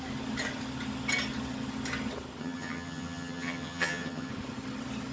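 Truck-mounted borewell drilling rig and its Doosan air compressor running steadily as a low hum, with several sharp metal clinks as the crew work at the drill pipe on the rig head.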